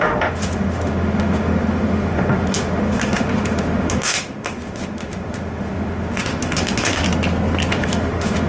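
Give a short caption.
Small parts being handled out of plastic bags on a wooden workbench: scattered crinkles of a plastic bag and light clicks of a small metal nut set down on the desk, over a steady low hum.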